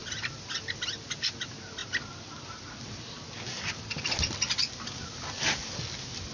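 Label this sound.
budgerigar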